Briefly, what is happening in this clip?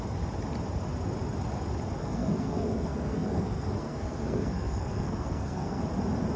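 Wind rumbling on the microphone under a steady faint high hiss.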